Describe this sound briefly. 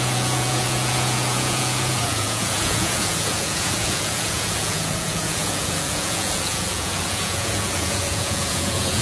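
Crab boat's motor running under way, with water rushing and splashing along the hull from the wake and wind noise.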